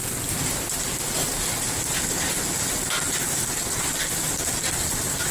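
Heavy rain pouring down: a steady hiss with many close drops striking, one louder strike about two and a half seconds in.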